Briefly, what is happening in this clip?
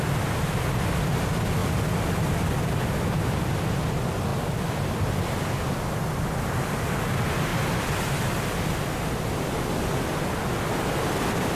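Dense, steady rushing noise like heavy surf or a waterfall, swelling gently now and then.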